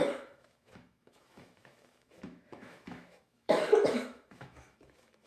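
A person who is a bit sick coughing: a double cough at the start and another about three and a half seconds in. Between the coughs come faint sticky pops and squelches of a hand pressing fluffy slime with styrofoam beads.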